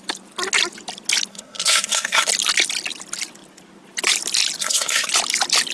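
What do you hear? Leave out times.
Water trickling and splashing in uneven spells as a soaked cast net and the fish caught in it are handled in a wooden boat.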